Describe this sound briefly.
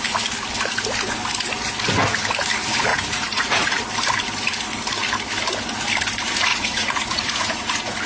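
Water splashing and trickling as it pours from a hose down a metal chute onto spinning plastic paddle wheels and into a plastic tub, with a faint steady hum underneath.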